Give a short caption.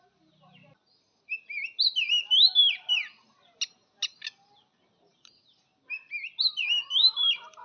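Oriental magpie-robin (kacer) singing.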